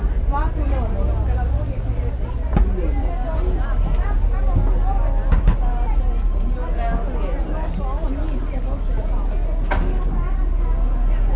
city marketplace.walking while recording
2 May 2008, 11:00